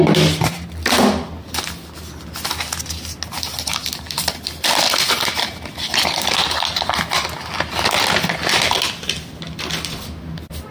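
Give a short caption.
Thin plastic protective wrap crinkling and tearing as it is peeled off a new smartphone.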